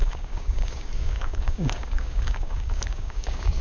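Footsteps on a tarmac road with a steady low rumble of wind on the microphone, scattered clicks over it.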